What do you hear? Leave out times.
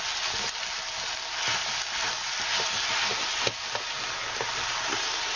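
Beef mince frying and sizzling in a Trangia pot.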